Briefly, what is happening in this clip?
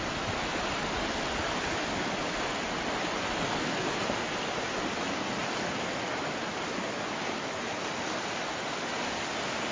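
Sea water washing and surging among rocks at the foot of sea cliffs, a steady even rush with no distinct wave breaks.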